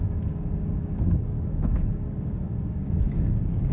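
Aston Martin DBX's twin-turbo V8 and road noise heard from inside the cabin: a steady low drone while driving slowly.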